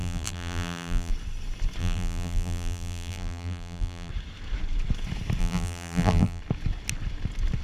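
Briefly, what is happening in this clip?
A mountain bike ridden over a dirt trail: wind rumbling on the camera's microphone and tyres rolling over the ground.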